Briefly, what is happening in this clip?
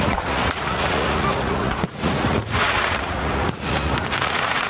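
Aerial firework shells bursting overhead: a string of sharp bangs at uneven intervals over a continuous rush of noise.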